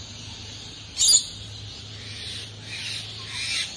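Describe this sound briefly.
Birds chirping and calling in short, high notes over a steady outdoor background.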